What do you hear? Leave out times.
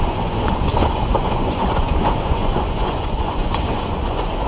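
Water rushing and slapping against a Bic Bamba raceboard's hull as it sails through light chop, with occasional sharper slaps, and wind buffeting the microphone.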